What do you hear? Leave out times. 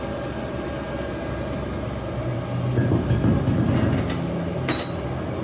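Scattered metal clinks and taps of a thin steel rod worked in a bolt hole of a wheel hub to free a broken bolt.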